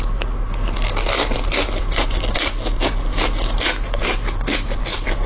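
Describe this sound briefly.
Person chewing and crunching food close to the microphone, a dense, irregular run of crisp crunches and bites, over a steady low hum.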